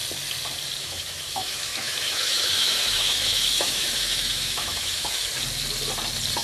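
Hot mustard oil sizzling in a kadai as fried pointed gourds are lifted out with a wooden spatula, with a few light clicks and scrapes. The sizzle swells a little around the middle.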